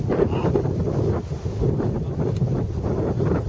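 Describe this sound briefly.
Wind buffeting the microphone.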